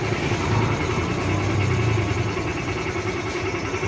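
Steady low engine drone of a motor vehicle running, even throughout with no breaks.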